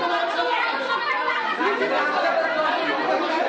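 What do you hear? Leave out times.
A crowd of many people all talking at once: loud, continuous overlapping chatter with no single voice standing out.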